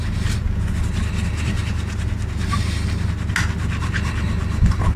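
Cloth rubbing against a metal cigarette case, hand-polishing it with finishing compound: a faint, steady scratchy rubbing over a low hum. There is a sharp click a little past halfway and a louder knock near the end.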